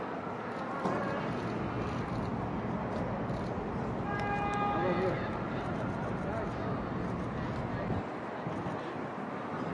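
City street noise with traffic and indistinct voices. A car horn sounds for about a second near the middle.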